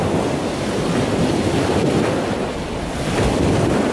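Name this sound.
ocean waves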